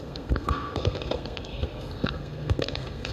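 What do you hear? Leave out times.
Slate pencil being bitten and chewed close to the microphone.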